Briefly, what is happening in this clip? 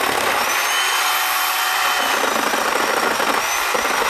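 WORX 40V battery-powered electric chainsaw cutting through a dead tree branch in three long runs, going fully silent between them when the trigger is released.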